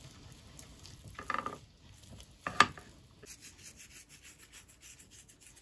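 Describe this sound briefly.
Close-up food-preparation handling sounds: soft rubbing and scraping.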